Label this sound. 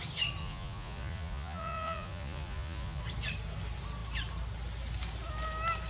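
animal call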